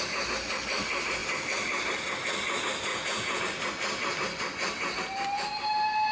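Sound-fitted OO gauge model of a BR Standard Crosti 9F 2-10-0: its Zimo MX645R sound decoder, playing through the model's speakers, gives a steady rhythm of steam exhaust beats as the train runs. About four and a half seconds in, a long whistle at one steady pitch begins.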